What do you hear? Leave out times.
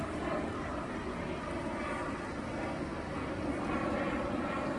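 Airbus A320neo airliner climbing out after takeoff.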